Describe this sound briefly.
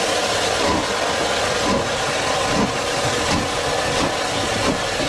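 Southern Railway Q1 0-6-0 steam locomotive starting away with a train: a steady hiss of steam.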